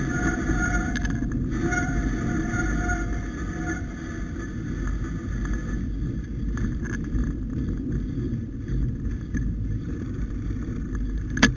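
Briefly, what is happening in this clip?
Mountain bike riding over a rough, snow-patched dirt trail: a steady low rumble of tyres and rattling bike.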